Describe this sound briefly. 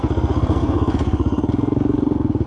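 Dirt bike engine running as the bike rides along a loose gravel track.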